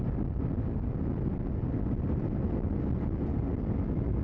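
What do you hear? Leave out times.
Cabin noise of a Boeing 787-8 taking off, heard from inside: the engines at takeoff power and the air rushing past make a loud, steady rumble through the takeoff roll and the climb after liftoff.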